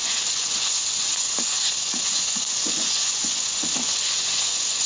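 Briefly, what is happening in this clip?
Diced onions with paprika and turmeric sizzling steadily in hot oil in a stainless steel frying pan, the oil just topped up to bloom the spices. A wooden spoon stirring them scrapes and taps the pan at irregular moments.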